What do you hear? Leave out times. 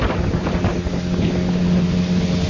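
Outboard motor of a long river canoe running at speed, its steady hum shifting pitch a few times, with water rushing past the hull and wind buffeting the microphone.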